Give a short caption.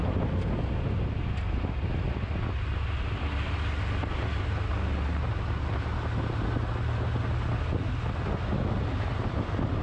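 Race car engine running hard at speed, its note shifting up and down, under heavy wind buffeting on the microphone of an open roadster.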